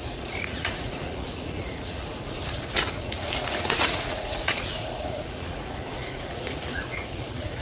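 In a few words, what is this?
crickets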